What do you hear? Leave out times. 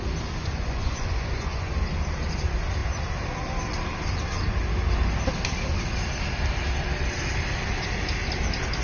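Wind on the microphone: a steady, uneven low rumble, with faint scattered ticks above it.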